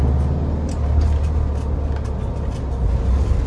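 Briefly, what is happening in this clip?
1971 Volkswagen Bay Window bus's air-cooled flat-four engine running.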